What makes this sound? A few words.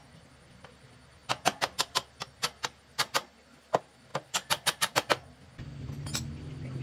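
ratchet wrench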